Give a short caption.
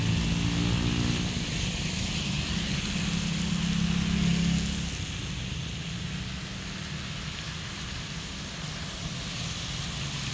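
Motorbikes and cars passing along a wet, flooded street, their small engines running and tyres hissing through the water.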